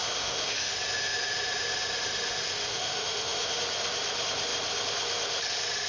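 Bench combination belt-and-disc sander running, with a small timber rib piece held against the spinning sanding disc to sand it down to the marked line. A higher whine joins the steady machine noise about half a second in, fades after a couple of seconds, and returns near the end.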